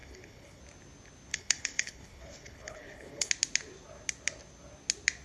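Fidget cube's click buttons being pressed: sharp, short clicks in quick runs, four in a row about one and a half seconds in, five in a row about halfway, then two pairs near the end.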